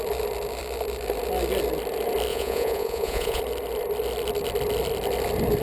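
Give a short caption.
Steady wind and road noise on a bicycle-mounted camera while riding, with a constant droning hum.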